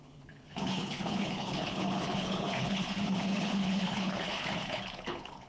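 Watermelon juice poured from a plastic jug through a metal sieve into a plastic bucket: a steady splashing pour that starts about half a second in and tails off near the end.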